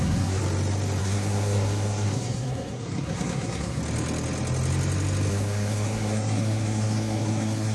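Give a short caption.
Heavy farm machinery engine running steadily.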